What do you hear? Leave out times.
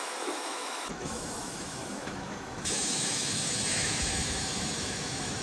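Steady hiss of assembly-line machinery with a thin high whine and scattered light clicks as prismatic battery cells are set into the stacking fixture.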